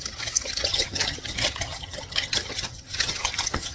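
Plastic mailer bag rustling and crinkling as it is picked at and torn open by hand, a continuous run of small crackles and clicks.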